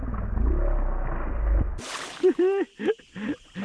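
A deep, muffled rumble for about two seconds with the higher sounds cut away, then a brief splash as a hooked fish thrashes at the surface, with a man's short excited calls over it.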